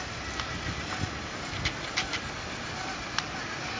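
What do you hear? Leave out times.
Small electric motor and gears of a cardboard RC road roller whining steadily as it drives over grass and dirt.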